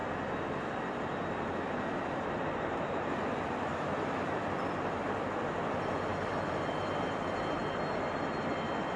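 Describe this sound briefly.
Class 43 HST power car's diesel engine running as the train draws slowly into the platform, a steady loud drone.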